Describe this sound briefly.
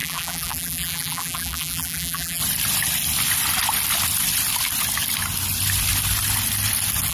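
Hands swishing and rinsing a basinful of leafy greens in water in a metal bowl: water splashing, sloshing and trickling off the leaves.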